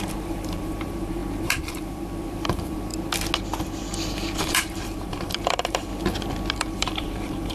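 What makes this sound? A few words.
kitchen items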